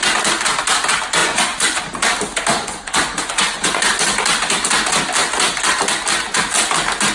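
Puppy's claws scratching and scrabbling at the bottom of a plastic storage bin: rapid, irregular clicks and scrapes on hard plastic, about five a second, fading near the end.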